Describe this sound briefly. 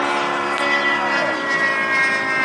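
Great Planes Viper R/C model plane's O.S. .46 glow engine on a fast low pass.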